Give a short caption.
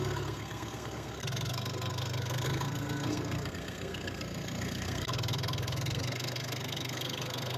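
Diesel tractor engine running hard while pulling an implement over tilled ground, with a loud exhaust that has no silencer.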